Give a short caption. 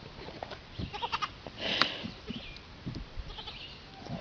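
Young goat kids bleating.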